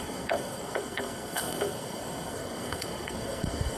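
A just-landed trout flapping on the line against the stone paving: about ten irregular sharp slaps and clicks, in a cluster over the first two seconds and another near the end, the last with a dull thud.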